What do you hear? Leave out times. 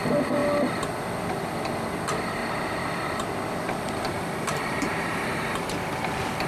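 Steady low hum of a lab instrument, with scattered small clicks and taps from a glass microsyringe being handled and its needle pushed into an HPLC manual injection valve.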